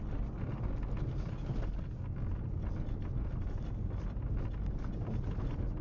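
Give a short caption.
A car driving, heard from inside the cabin.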